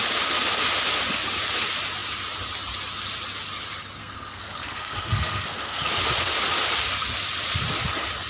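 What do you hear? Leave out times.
Small waves washing onto a sandy beach.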